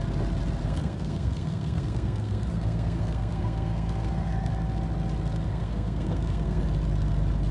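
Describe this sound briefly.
Car driving along a wet road, heard from inside the cabin: a steady low engine and tyre rumble.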